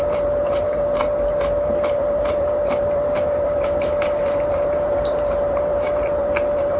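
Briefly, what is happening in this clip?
Raw okra pods being bitten and chewed, with scattered crisp crunches.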